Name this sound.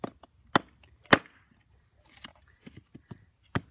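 hatchet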